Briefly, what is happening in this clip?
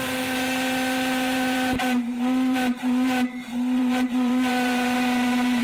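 A large single-note steam whistle blown on compressed air, sounding long blasts on one steady low note.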